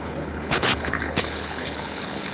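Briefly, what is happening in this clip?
A few sharp knocks and clicks over steady background noise.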